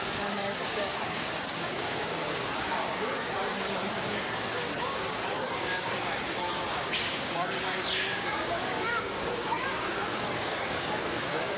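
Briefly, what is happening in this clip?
Steady rush of an indoor waterfall pouring into a pool, under a murmur of visitors' voices.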